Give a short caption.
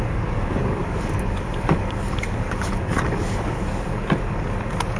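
Small pickup truck driving over a rutted, snow-covered street, heard from inside the cab: a steady low rumble of engine and tyres, with frequent irregular knocks and rattles as it bumps over the ruts.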